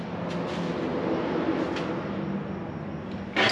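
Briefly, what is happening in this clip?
A few sharp knocks and clatters over steady shop background noise.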